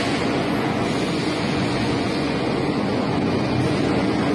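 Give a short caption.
Electric overhead bridge crane (Diapem, 15-tonne, with motorised hoist and trolley) running while it lifts a steel coil: a steady mechanical rumble and hiss of the hall.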